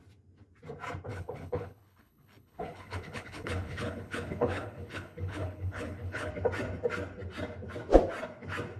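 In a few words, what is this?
rasp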